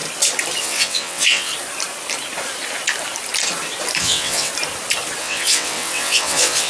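People eating rice and curry by hand from banana leaves: chewing and fingers working the wet food, heard as irregular short, wet clicks and ticks.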